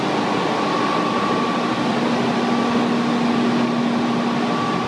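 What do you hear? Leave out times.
Pelton-wheel hydro turbine and its generator running at speed: a loud, steady rushing noise with a low hum and a higher whine.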